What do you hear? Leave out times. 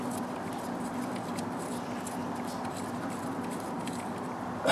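Metal tool and parts sounds at the oil pressure switch port of an engine block.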